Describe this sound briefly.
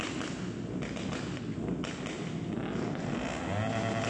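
Yamaha R25 parallel-twin engine with a full-system aftermarket exhaust, warming up.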